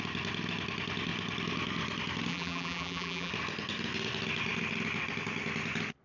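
Small hand-built petrol engine running fast and steady with a rapid, even firing pulse, then cutting off abruptly about six seconds in.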